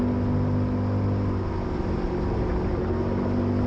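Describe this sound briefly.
Motor of a shallow-running tunnel hull boat running underway at a steady pitch.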